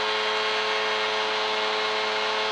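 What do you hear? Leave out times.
Light aircraft's piston engine and propeller running at steady power in flight, a constant drone with rushing airflow over the airframe.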